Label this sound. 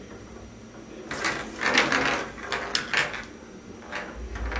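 ping pong ball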